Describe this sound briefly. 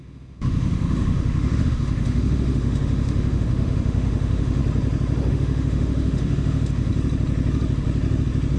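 Honda Africa Twin's parallel-twin engine running at low, steady speed as the motorcycle is ridden slowly over a rocky dirt trail.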